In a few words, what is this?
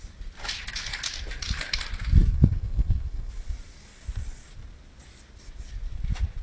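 spray can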